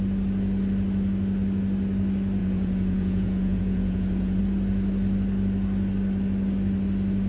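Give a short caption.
Steady low machine hum with one strong constant tone, unchanging throughout.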